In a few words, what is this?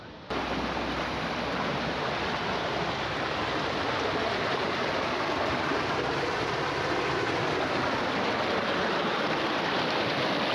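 river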